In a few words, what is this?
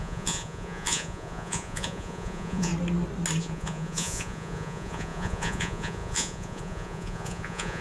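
spoon and bowl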